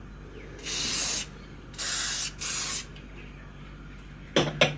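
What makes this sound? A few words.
aerosol spray can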